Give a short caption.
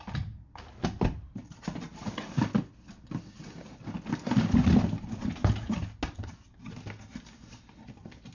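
Shrink-wrapped cardboard hobby boxes of trading cards being worked out of a tight cardboard shipping case and set down, with cardboard scraping and rubbing and scattered knocks as the boxes bump together.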